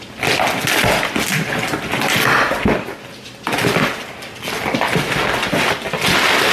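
A cardboard shipping box being opened by hand: irregular ripping and scraping of cardboard, with a few sharp knocks.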